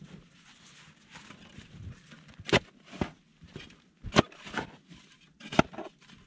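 Six sharp knocks and thumps starting about two and a half seconds in, with rustling and scuffing between them: a person moving about on a snowy car roof and freeing the spare wheel from the roof rack.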